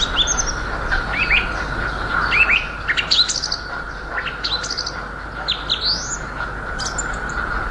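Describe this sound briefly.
Small songbirds chirping, with short, quick downward-sweeping notes coming in little runs throughout, over a steady hum and a low wind rumble.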